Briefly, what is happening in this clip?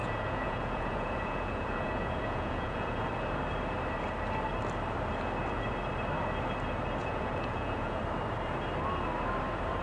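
The engines of the hopper dredger Reimerswaal running steadily as she moves slowly through the harbour: a constant low rumble with a thin, steady high whine over it.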